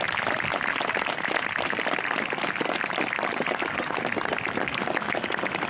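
A crowd of spectators applauding: dense, steady clapping from many hands.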